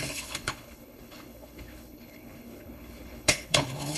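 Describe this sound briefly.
A serving utensil clinking against a ceramic bowl.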